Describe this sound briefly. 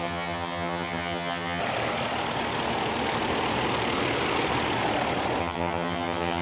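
Lennox outdoor air-conditioning condenser unit running, a steady fan and compressor noise.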